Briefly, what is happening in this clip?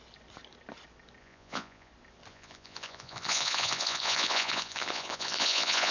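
Foil wrapper of a hockey trading-card pack being torn open and crinkled: a few light clicks.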